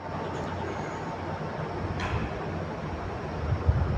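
Steady low rumble and hiss of background noise, with a sharp click about two seconds in and a low bump near the end.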